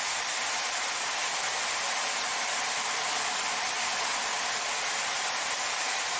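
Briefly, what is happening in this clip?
Two short beeps.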